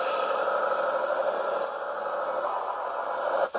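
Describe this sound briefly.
Radio-controlled Fendt model tractors running, a steady engine-like drone from their small motors and drive, with abrupt jumps in sound a few times where shots are cut together.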